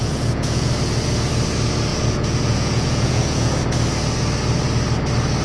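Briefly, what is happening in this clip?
Iwata LPH 400 gravity-feed HVLP spray gun spraying paint, a steady loud hiss over a low hum.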